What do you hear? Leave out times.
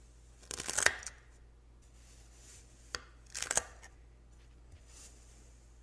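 A knife blade slicing through a block of kinetic sand, each cut a short crisp crunch.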